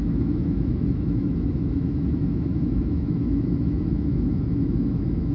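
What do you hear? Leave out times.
Steady low rumble inside the cabin of a Boeing 737-800 in flight, heard from a window seat over the wing.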